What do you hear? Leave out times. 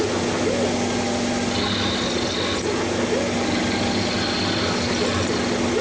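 Taig CNC mill's spindle running steadily while an end mill cuts a pocket into a cast iron workpiece, with a steady hum and an even hiss throughout.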